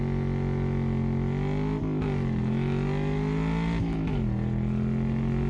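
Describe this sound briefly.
Carbureted 4.8-litre V8 with headers pulling hard, heard from inside the pickup's cab.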